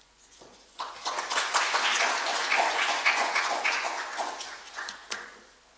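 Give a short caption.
Audience applauding.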